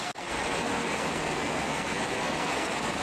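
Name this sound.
rain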